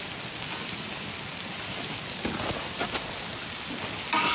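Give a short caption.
Food frying.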